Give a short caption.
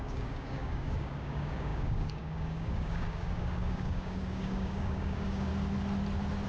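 Steady low drone of road traffic and riding noise.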